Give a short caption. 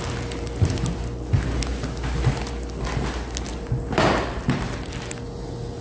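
Footsteps on a hardwood floor with rustling handling noise from a handheld camera, over a steady faint hum.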